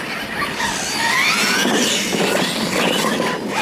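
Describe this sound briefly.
Two Losi LMT radio-controlled monster trucks racing on dirt, their brushless electric motors and gear drivetrains whining up and down in pitch with the throttle over and over, with knocks from jumps and tyres churning the dirt.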